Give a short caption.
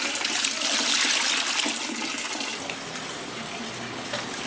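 Water sloshing and splashing in a stainless steel basin as hands rinse a batch of small gutted fish.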